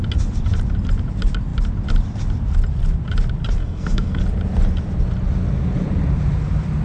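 Wind buffeting the microphone of a moving camera as a steady low rumble. An irregular run of light clicks, about three a second, stops a little past halfway.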